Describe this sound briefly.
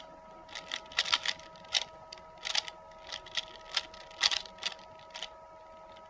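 Stickerless Valk 3 speedcube being turned rapidly by hand: fast runs of plastic clicking and clacking as the layers snap round, broken by short pauses.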